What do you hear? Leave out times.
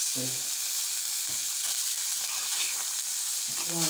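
Field mushrooms (Agaricus campestris) sizzling on aluminium foil on a hot stovetop, a steady soft hiss. A voice speaks briefly a few times over it.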